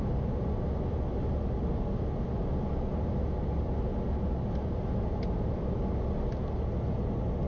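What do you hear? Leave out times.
Steady low rumble and rush of Boeing 777-200ER flight-deck noise with the aircraft's systems running during pushback.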